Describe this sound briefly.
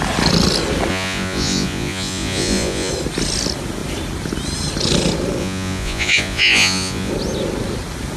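Calico cat purring while being stroked, the purr swelling and fading with each breath: a contented purr of pleasure at the petting.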